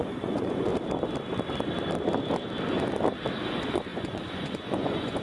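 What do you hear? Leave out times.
Boeing 787-8 airliner's jet engines on final approach.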